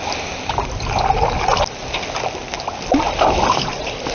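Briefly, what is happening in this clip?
Clunks and knocks of someone stepping into an aluminum canoe and settling in.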